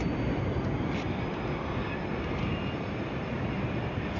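Airbus A380-800's four jet engines on landing approach: a distant, steady low rumble.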